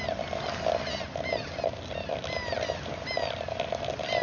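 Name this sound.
water pouring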